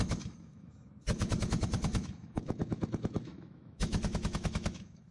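Browning M2 .50 calibre heavy machine gun firing in short bursts, four in all (the first already under way and stopping just after the start), each about a second long at roughly ten shots a second.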